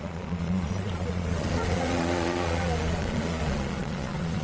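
Lada Niva's engine running under load as the car creeps onto a log seesaw, revving up and easing back about two seconds in.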